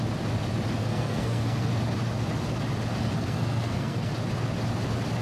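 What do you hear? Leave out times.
Vintage Allis-Chalmers self-propelled combines running while harvesting grain: a steady engine hum under the even noise of the threshing machinery.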